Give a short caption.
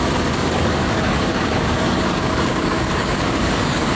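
McCloskey R155 mobile screening plant running under load: a steady mechanical rumble with lime rock clattering through the hopper and over the vibrating screen.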